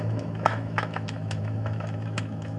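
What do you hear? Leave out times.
Underwater crackle of snapping shrimp: dense, irregular clicks.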